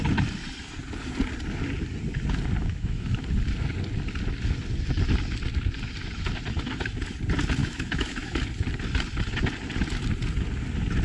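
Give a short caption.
Mountain bike descending a dry, loose dirt trail at speed: a loud, steady rush of wind on the camera's microphone with tyres on dirt and rock, and many short knocks and rattles from the bike over rough ground.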